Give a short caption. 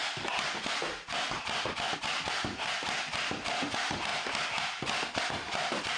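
Nerf Demolisher rocket launcher being loaded, primed and fired over and over: a dense, unbroken run of plastic clacks and sharp knocks from foam rockets shoved into the barrel, shots and hits.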